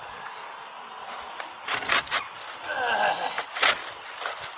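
Handling noises of roofing underfelt and roof tiles being worked by hand: sharp clicks and scrapes from about one and a half seconds in, with the loudest knock about three and a half seconds in.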